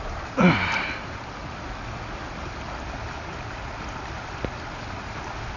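Shallow creek water running steadily over gravel, with a short vocal sound a little over half a second in.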